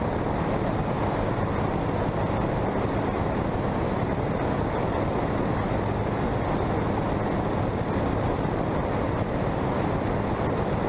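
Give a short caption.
Single-engine light aircraft's piston engine and propeller running steadily in level flight, mixed with heavy wind rush on a camera mounted outside on the wing.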